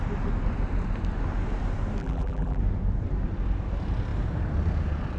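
Road traffic: cars driving past on the road, a steady low rumble and tyre hiss.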